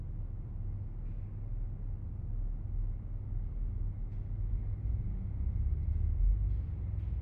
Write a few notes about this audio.
sound of the bridge on the +15 walkway Calgary